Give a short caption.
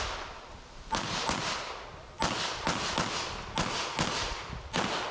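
Pistol shots fired in a USPSA practical shooting stage.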